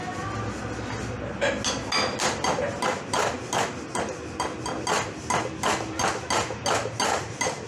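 Steel wire whisk beating butter and powdered sugar in a glass bowl. After a softer scraping start, the wires clink against the glass with each stroke, about three times a second.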